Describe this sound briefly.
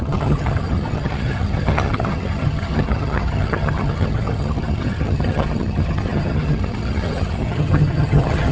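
Mountain bike coasting downhill on a rocky dirt trail: tyres rolling and rattling over rock, with wind rushing over the microphone.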